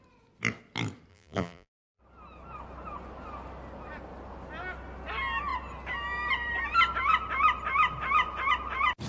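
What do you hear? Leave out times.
A string of different animal sounds one after another.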